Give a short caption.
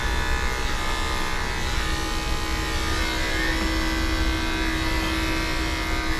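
Corded electric dog-grooming clipper running with a steady buzz as it shears a Shih Tzu's coat.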